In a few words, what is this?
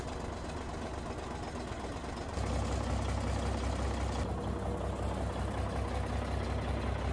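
engine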